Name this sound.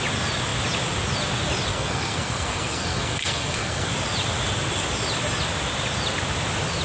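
rooster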